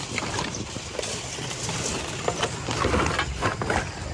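Irregular light knocks and clicks over a rustling noise, thickest about three seconds in.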